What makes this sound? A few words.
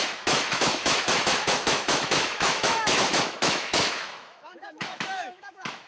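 gunfire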